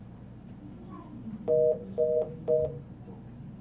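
Telephone line tone: three short two-note beeps, evenly spaced about half a second apart, over a steady low background hum.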